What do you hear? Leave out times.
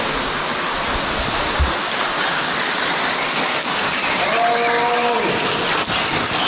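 Steady rushing of an underground waterfall pouring down a deep cave pit.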